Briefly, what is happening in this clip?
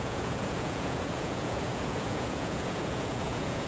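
Steady rush of a fast mountain river running over rocks in whitewater rapids.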